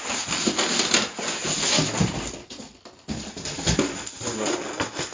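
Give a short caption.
Styrofoam packing blocks and the cardboard box rubbing and scraping against each other as they are handled.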